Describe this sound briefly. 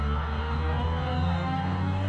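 Suzuki Bandit 1200's inline-four engine under way, rising in pitch as it accelerates.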